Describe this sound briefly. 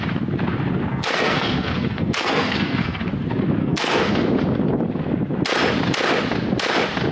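UTAS XTR-12 semi-automatic 12-gauge shotgun firing about nine shots at an irregular pace, each with a long echoing tail.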